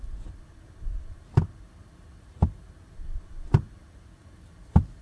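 Five sharp plastic knocks, each with a low thud, about a second apart, as the HVAC blend door behind the dash is turned back and forth by hand and knocks against its stops.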